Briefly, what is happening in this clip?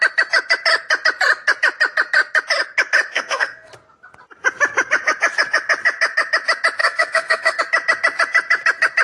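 A three-year-old chukar partridge giving its call: long runs of fast, evenly repeated chuk notes.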